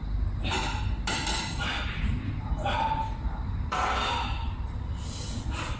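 Strained breathing and forceful exhales in time with barbell decline bench press reps, and a sharp metallic clank from the loaded barbell about three and a half seconds in.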